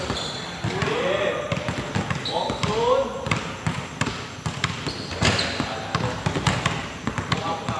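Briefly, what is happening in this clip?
A basketball bouncing on a hard court as it is dribbled and played, making repeated thuds throughout.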